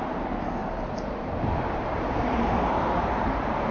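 Street traffic noise from cars on the road beside the sidewalk, a steady rushing hum that swells a little about halfway through as a car draws near.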